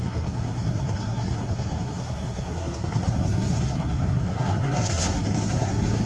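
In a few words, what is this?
tractor engine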